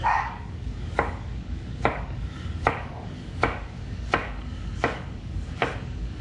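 Kitchen knife chopping tomato on a cutting board, with evenly spaced strokes a little faster than one a second.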